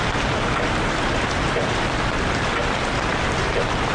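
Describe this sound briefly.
Steady rain: an even hiss with scattered light drop ticks.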